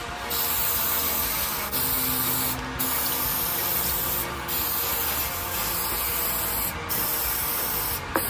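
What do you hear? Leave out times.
Aerosol spray paint cans hissing steadily as paint is sprayed onto water.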